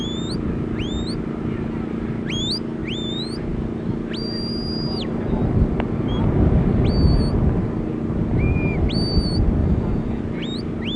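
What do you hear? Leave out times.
A sheepdog handler's whistle commands to the working dog.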